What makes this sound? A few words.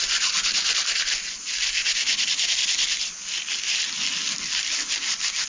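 tinder rubbing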